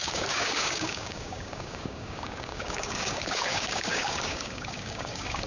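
A pike thrashing in shallow water at the bank, splashing hard straight away and again about three and a half seconds in.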